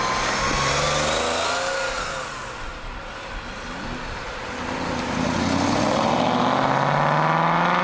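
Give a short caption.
Sports cars, a Nissan 350Z's V6 first, accelerating hard away one after another. Each engine note climbs in pitch through the revs and steps down at every gear change. The loudest pull comes late and cuts off suddenly.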